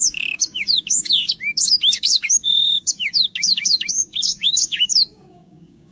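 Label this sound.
canary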